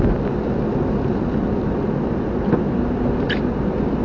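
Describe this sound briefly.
A car driving along a road: steady engine and road noise, with a few faint, short high ticks here and there.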